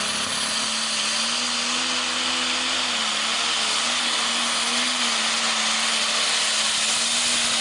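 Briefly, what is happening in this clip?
John Deere super stock pulling tractor's turbocharged diesel engine running at the starting line with a pulsing low idle.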